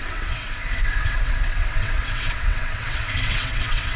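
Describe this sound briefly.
Skis scraping and hissing over hard-packed snow at speed, with wind buffeting the microphone as a steady low rumble.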